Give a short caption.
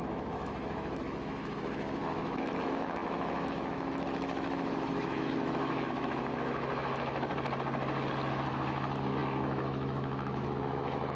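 Small two-bladed piston helicopter hovering low and hover-taxiing close by: a steady, loud engine drone with the rapid chop of the rotor blades.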